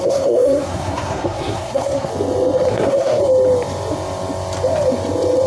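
Domestic pigeons cooing: a drawn-out coo repeated about every three seconds, each one rising, holding and then dropping in pitch.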